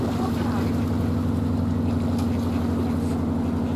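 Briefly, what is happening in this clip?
Narrow boat's inboard diesel engine running steadily at cruising speed, an even low beat with no change in pace.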